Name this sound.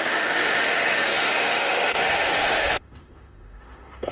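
heat gun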